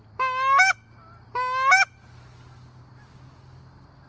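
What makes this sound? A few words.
goose call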